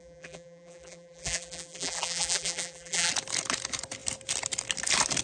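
A foil wrapper of a 2023 Topps Chrome trading-card pack being torn open and crinkled in the hands. The dense crackling starts about one and a half seconds in and lasts about four seconds.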